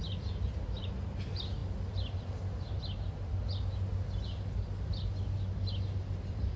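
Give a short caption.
Low, steady rumble of a four-engine Airbus A340 jet climbing away after takeoff.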